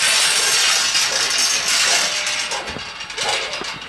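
Loud rattling and rustling as a team of officers pushes through a metal garden gate, with the clatter of gear as they move, easing off after about two and a half seconds.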